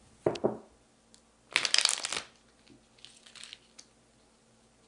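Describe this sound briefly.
A deck of playing cards being riffle-shuffled by hand.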